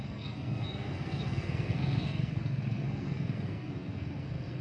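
Motorcycle engine running steadily at low riding speed, heard from on the bike, with a few short high chirps in the first half.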